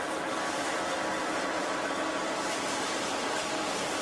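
Industrial machinery running steadily: a loud, even whir and hum with several constant tones and no change in level.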